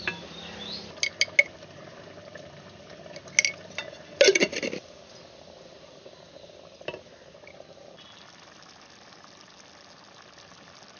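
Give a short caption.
Cooking sounds at a clay pot: a metal spoon clinking against the pot and liquid being poured and stirred.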